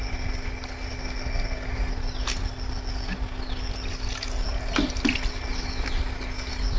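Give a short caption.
Outdoor ambience: many short, high, falling chirps over a low rumble of wind on the microphone.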